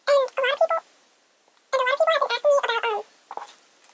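A high-pitched voice speaking or vocalising in two short spells, the first about a third of a second in and the second from about two seconds in, with a pause between; a few faint clicks near the end.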